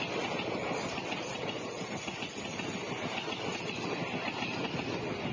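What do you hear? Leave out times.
Passenger coaches of an Indian Railways express train rushing past at speed close by: a loud, steady rush of wheels and wind with the clickety-clack of wheels over rail joints.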